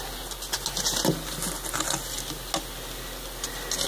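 Scattered light clicks and taps at a glass tank of hissing cockroaches, with one sharper tap near the end.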